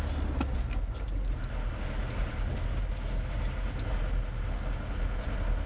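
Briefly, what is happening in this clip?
Steady low rumble of a motor vehicle's engine and road noise, heard from inside as it drives along, with a few faint rattles.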